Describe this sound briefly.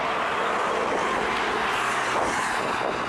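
Highway traffic with heavy trucks passing: a steady tyre-and-engine roar that swells and fades as each vehicle goes by.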